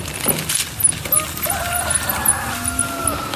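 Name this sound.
chicken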